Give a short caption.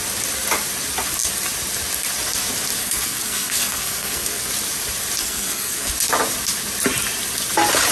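Meat frying in a nonstick pot with a steady sizzle.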